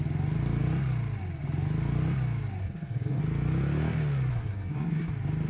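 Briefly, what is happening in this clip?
1982 Honda CM125's small parallel-twin four-stroke engine running on only one cylinder, which the owner puts down to a carburettor problem.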